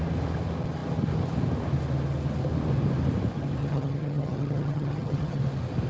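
The engine of a 2003 Parker 21 pilothouse boat running steadily at low speed, a low even hum, with wind on the microphone and water slapping the hull.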